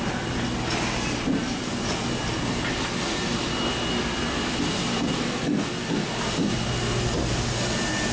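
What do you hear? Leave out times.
Wire shopping cart rolling over a store floor, its wheels and basket rattling steadily with a low hum beneath.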